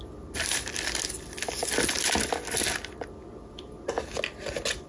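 Plastic jewelry bag crinkling and rustling as it is handled and opened, with a few sharp clicks around two seconds in and a shorter burst of rustling and clicks near the end.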